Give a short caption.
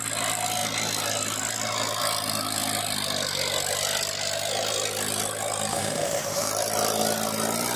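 Powertrac 434 DS Plus tractor's diesel engine pulling a trailer loaded with sand through soft, rutted ground.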